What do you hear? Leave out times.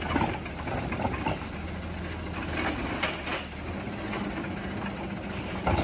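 CNG Peterbilt 320 garbage truck with an automated side-loading arm working and driving off.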